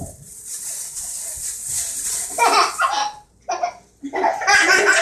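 Young child laughing in short bursts of giggles, starting about halfway in and getting louder and fuller near the end. A high hiss fills the first half.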